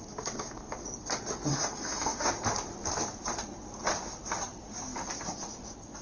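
Irregular light taps and paper crinkles: a toddler's steps on a foam play mat and a paper shopping bag swinging and rustling on her arm.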